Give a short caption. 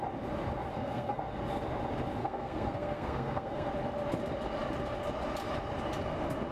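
Electric commuter train running along the track, heard from inside the driver's cab: a steady running noise with a constant two-note hum.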